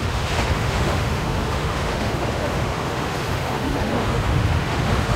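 Sea waves washing onto the beach, a steady rushing noise.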